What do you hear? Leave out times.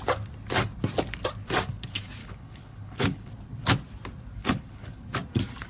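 Slime being squeezed and stretched by hand. Thick yellow slime gives separate sharp pops and clicks.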